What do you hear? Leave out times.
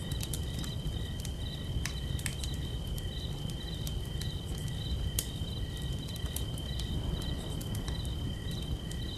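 Campfire crackling.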